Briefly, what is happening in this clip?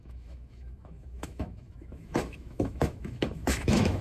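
Foam pool noodles swung and whacked in a mock sword fight.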